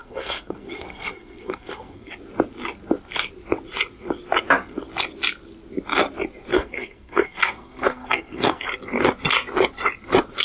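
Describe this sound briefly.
Close-miked eating sounds: irregular wet chewing, smacking and crunching of a mouthful of chicken curry and pulao rice, with fingers squishing and mixing rice and gravy on the plate.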